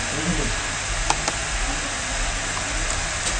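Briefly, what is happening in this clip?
Steady hiss and low hum of a computer microphone's room tone, with a few faint mouse clicks.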